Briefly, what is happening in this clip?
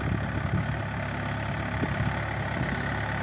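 Diesel engine of a Mahindra 575 DI XP Plus tractor running steadily under load while it pulls a tillage implement through dry soil.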